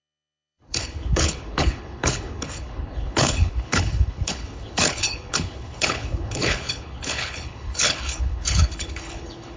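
A long-handled metal digging tool striking and scraping into sand and earth, a quick, uneven run of sharp hits, a few each second. It starts about half a second in.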